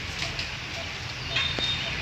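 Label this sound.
knocking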